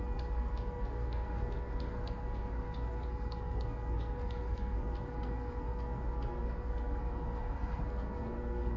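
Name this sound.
ticking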